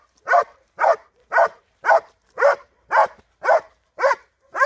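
Young Belgian Malinois barking steadily at a hidden helper in a training blind, a bark-and-hold: ten loud, evenly spaced barks at about two a second.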